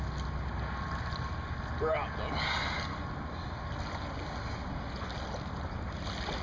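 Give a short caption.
Steady low outdoor rumble of wind on the microphone at the water's edge.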